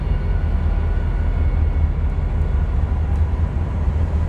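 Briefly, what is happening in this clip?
Freight train of tank cars rolling past close by: a steady low rumble of wheels on rail.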